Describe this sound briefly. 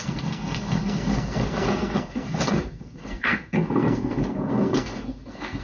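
Cardboard shipping box being opened by hand: packing tape and cardboard flaps rustle and scrape as the top flaps are worked loose and lifted.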